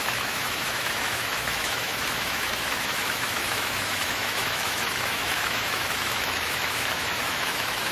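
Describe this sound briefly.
Steady rain falling, an even hiss of drops on water and ground.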